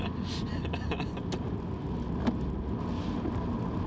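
Steady low rumble of a car's engine and tyres on a wet road, heard from inside the cabin, with a few scattered sharp clicks.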